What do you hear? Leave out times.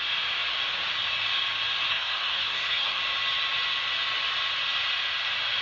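Steady whirring noise with a few thin, unchanging whine tones: the running sound of HO-scale model locomotives and cars rolling along the track.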